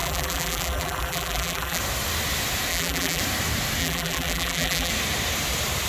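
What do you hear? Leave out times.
Torrential rain pouring down in a severe thunderstorm with strong wind: a dense, steady rush of rain that swells slightly now and then.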